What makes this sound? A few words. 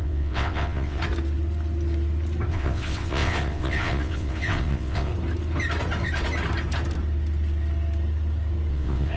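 excavator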